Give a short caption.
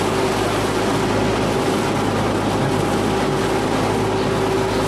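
Tour boat's engines running steadily under way, a low hum with a steady higher tone, over the rush of water in the churning wake.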